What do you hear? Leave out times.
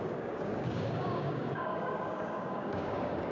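Table tennis rallies: the ball clicking sharply off bats and table, over a steady chatter of voices in a large sports hall.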